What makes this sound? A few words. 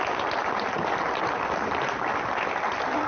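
audience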